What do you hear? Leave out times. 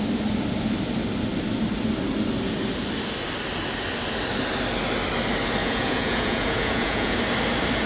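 Steady low drone of an airliner cabin in flight.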